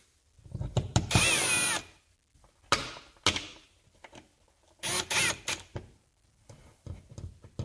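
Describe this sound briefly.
Power drill running in several short bursts, its motor whine rising and falling in pitch with the trigger.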